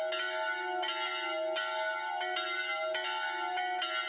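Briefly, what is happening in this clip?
Two small bronze church bells, tuned to E and F sharp and cast by Daciano Colbachini in 1922, swinging and ringing in an open bell-cote as the call to mass.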